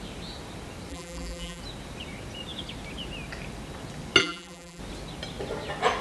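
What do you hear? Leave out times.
A few sharp clinks of metal utensils on kitchenware.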